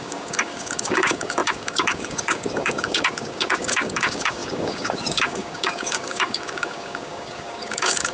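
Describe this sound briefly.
Metal hand tools clicking and clinking against the transmission as its bolts are worked on: a run of light, quick ticks.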